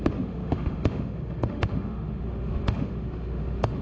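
Aerial firework shells bursting overhead: a string of sharp bangs and cracks at irregular intervals, about ten over four seconds, above a steady low rumble.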